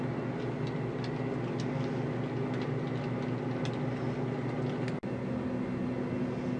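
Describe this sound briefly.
HO scale model diesel switcher locomotive running on the layout with hopper cars: a steady, even electric hum.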